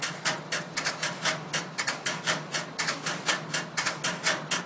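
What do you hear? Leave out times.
A bank of timer relays in an electromechanical telephone exchange clicking nonstop in a fast, steady, catchy rhythm. These relays make and break the circuits that time the ringing, ringback and busy signals.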